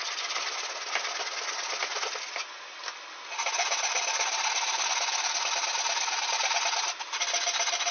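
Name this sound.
woodworking hand tools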